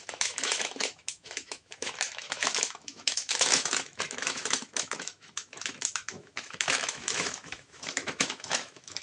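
Crinkly plastic packaging of a pack of fineliner pens being handled, an irregular run of rustles and crackles.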